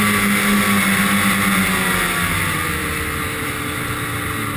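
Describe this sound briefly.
A snowmobile engine running under way, with wind and track noise.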